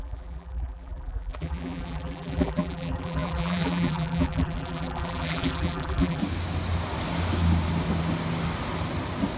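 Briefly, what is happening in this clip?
Irish Rail diesel multiple unit passing close by.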